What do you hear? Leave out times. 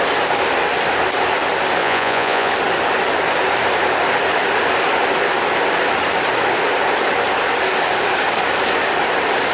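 Plastic courier mailer and foil packaging rustling and crinkling steadily as a parcel is torn open and a packed garment pulled out.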